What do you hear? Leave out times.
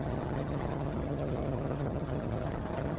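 Sodi rental kart's engine running at speed under the onboard camera, with road and wind noise.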